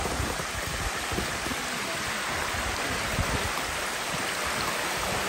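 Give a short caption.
Small mountain creek flowing steadily, a constant rush of running water, with a few soft knocks and low rumbles near the microphone.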